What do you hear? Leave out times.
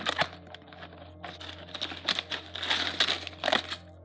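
Cardboard box being opened and emptied: sealed plastic bags of small plastic building pieces rattle and crinkle as they slide out onto a plastic baseplate, with scattered clicks and knocks.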